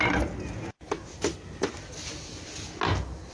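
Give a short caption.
Metal clatter as a sheet-metal bread peel is handled against a homemade barrel oven and raw loaves are slid onto its rack: scattered knocks and scrapes.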